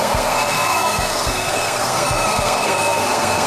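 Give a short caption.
Xiaomi Roidmi F8 cordless stick vacuum running steadily, vacuuming sand off a tiled floor: an even rushing motor-and-airflow noise with a thin high whine.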